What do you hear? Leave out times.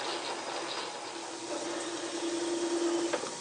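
A metal lathe runs.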